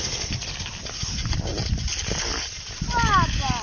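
Crunching and scraping of movement over snow, footsteps and skis, under a rough low rumble of wind and handling on the phone microphone. A short falling vocal note comes about three seconds in.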